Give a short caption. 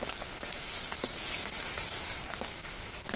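Stew simmering in a clay bowl set on campfire embers: a steady sizzling hiss with many small crackles and ticks scattered through it.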